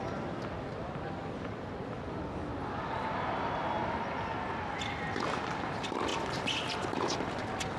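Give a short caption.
Tennis rally.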